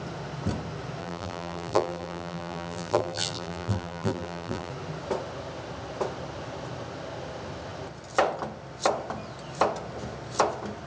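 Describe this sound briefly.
Chef's knife chopping potatoes and carrots on a cutting board.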